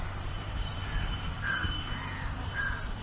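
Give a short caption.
Outdoor ambience: a steady low rumble, typical of wind on a phone microphone, with birds calling now and then.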